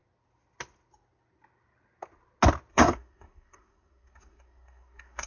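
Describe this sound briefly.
Scattered sharp clicks and knocks from hands working at the car's dash and stereo.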